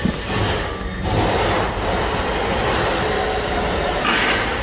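A cardboard watch box is handled and slid apart, its sleeve rubbing with a steady scraping noise, and a short, louder scrape near the end.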